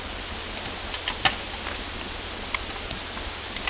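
A few faint, irregular computer mouse clicks over a steady background hiss and low hum.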